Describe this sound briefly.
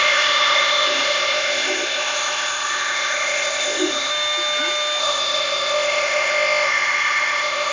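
Trim router used as a CNC spindle running steadily at full speed with a high whine, switched on automatically by the relay module when the job was sent. Faint short rising and falling whines a few times, from the stepper motors moving the gantry through the test moves.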